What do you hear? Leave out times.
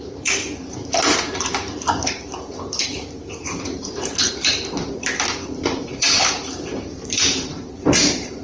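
Close eating sounds of egusi soup and fufu: irregular wet smacks, clicks and chewing, a few of them sharper and louder than the rest.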